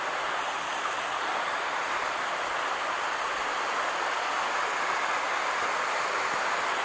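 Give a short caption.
Waterfall rushing steadily as water pours down the rock face.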